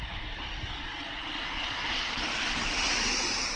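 An aircraft passing over: a rushing engine noise that swells to a peak about three seconds in and then begins to fade.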